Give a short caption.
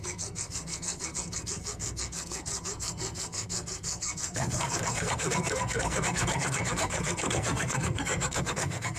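Hand file rasping along the edge of a mountain goat horn handle scale held in a bench vise, in quick, even back-and-forth strokes.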